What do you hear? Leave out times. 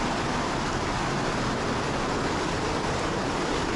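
Steady rush of flowing water from the river and falls, an even hiss that stays level throughout.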